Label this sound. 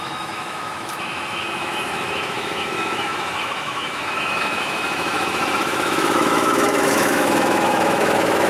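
engine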